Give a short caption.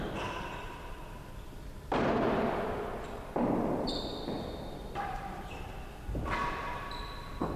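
A real tennis rally: the hard ball struck by wooden rackets and knocking off the walls, sloping penthouse roof and floor of the court, each knock ringing in the echoing hall.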